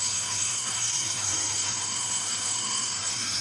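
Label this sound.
hydraulic pump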